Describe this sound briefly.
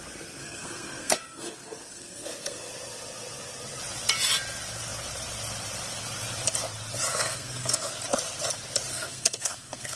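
Chicken curry sizzling in a steel kadai, with a metal utensil scraping and clicking against the pan as it is stirred.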